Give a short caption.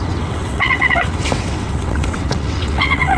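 Wild turkey tom gobbling.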